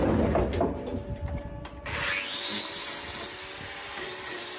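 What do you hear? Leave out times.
Handheld angle grinder trimming a cow's hoof.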